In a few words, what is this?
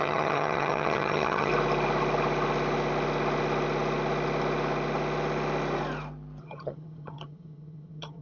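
sewing machine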